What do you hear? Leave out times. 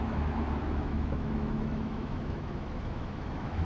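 Road traffic: motor vehicle engines running steadily.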